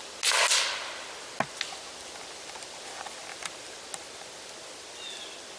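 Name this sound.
air rifle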